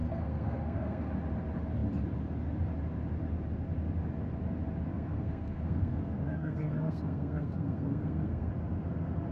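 Steady road noise inside a car cabin at highway speed, a continuous low rumble from the tyres and engine.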